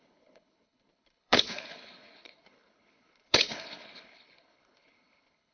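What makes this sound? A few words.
rifle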